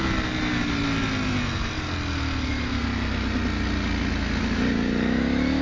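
2021 Ducati Panigale V4 SP's V4 engine, running a Stage 2 ECU flash, heard from on board while riding. The engine note falls steadily for the first few seconds, then climbs again near the end.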